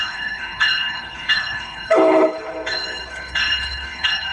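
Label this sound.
crossing bell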